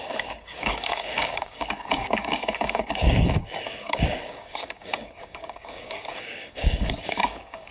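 Knocks and clicks of a mountain bike's loose front wheel being handled and rocked in the fork, the sign of a front wheel that has worked loose and has play. Two heavier thumps come about three and seven seconds in.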